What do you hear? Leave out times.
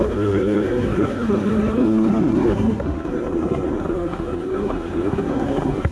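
Yamaha RX100 two-stroke single-cylinder engine, fitted with RX135 bore and carburettor and a modified muffler, pulling under way with its pitch slowly rising.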